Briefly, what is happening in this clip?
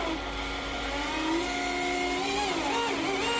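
RC model hovercraft's fans running: a steady whine with a higher note that sweeps up and down again and again as the throttle is worked.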